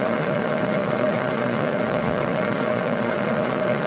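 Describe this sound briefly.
Metal lathe running steadily under power, its motor and drive giving a constant hum with a few steady tones, while single-point threading passes are taken.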